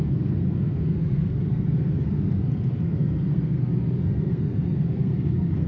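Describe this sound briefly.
Steady in-flight cabin noise of a Boeing 787-8 heard inside the cabin at a window seat: an even, low rumble of airflow and engines that does not change.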